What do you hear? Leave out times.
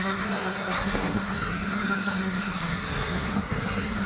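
SK450KK2 quadcopter's four motors and propellers buzzing in flight, heard close up from the camera on board. The pitch wavers up and down with throttle changes.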